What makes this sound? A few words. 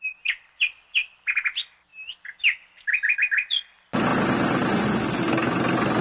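engine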